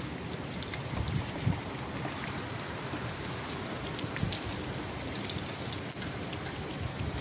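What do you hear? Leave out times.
Steady rain falling, with scattered sharp drips ticking close by.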